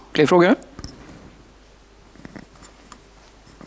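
A single short spoken sound, a brief word or murmur, about half a second in. Then quiet room tone with a few faint clicks.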